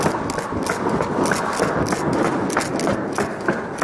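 Running footsteps on a hard floor, a sharp step about three times a second.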